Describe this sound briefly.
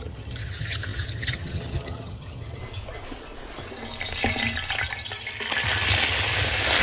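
Dried red chillies and garlic cloves sizzling in a hot pan.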